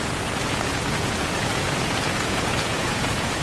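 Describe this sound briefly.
Steady rain falling on wet ground, an even, unbroken hiss of many drops with a few single drips standing out now and then.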